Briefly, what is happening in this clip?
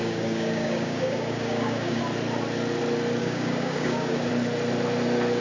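A Briggs & Stratton-engined walk-behind lawn mower running steadily at an even pitch while mowing.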